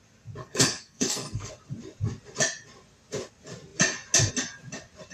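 Hand screwdriver driving the screws that fasten a ceiling light's mounting bracket, giving irregular clicks and scrapes, some with a dull thud.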